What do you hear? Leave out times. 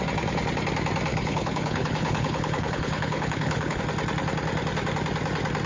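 A 25 hp single-cylinder diesel engine running at a steady speed and belt-driving a piston air compressor, with a steady chugging from its firing strokes.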